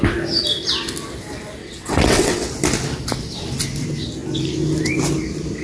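Small birds chirping sporadically in the background, with one sudden loud rustle about one and a half seconds in.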